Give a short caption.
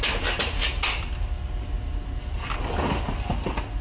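Small metal clicks and taps of an Allen hex key turning a 1/8 inch set screw out of a Bridgeport milling machine's spindle.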